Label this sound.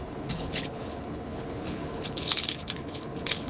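garlic peeling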